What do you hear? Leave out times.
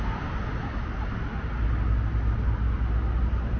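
Road traffic.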